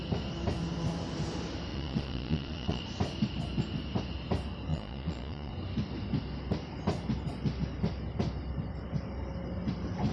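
Greater Anglia Class 720 Aventra electric multiple unit moving through the platform, its wheels clicking over rail joints in a steady clickety-clack with a low rumble. A high electric whine runs under it and fades away about halfway through.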